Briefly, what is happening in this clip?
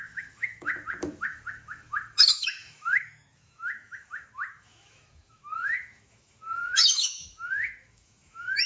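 Rainbow lorikeet calling.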